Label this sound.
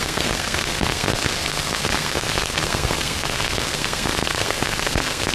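film soundtrack noise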